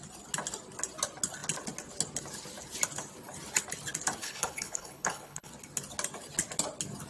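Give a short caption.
A spoon stirring a wet banana batter in a bowl, clinking and tapping against the bowl's sides in quick irregular strokes.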